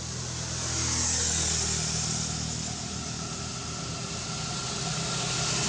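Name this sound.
motor vehicle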